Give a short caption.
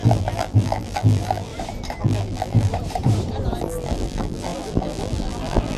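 Hooves of a pair of heavy draught horses clip-clopping on asphalt as they walk, pulling a wagon, over the chatter of a crowd.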